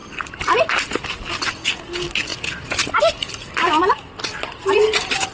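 Short, separate calls and babble from young children's voices, with scattered faint clicks between them.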